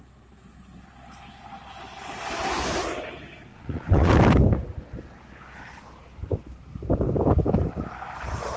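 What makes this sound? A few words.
car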